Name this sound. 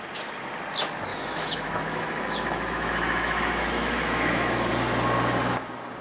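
vehicle engine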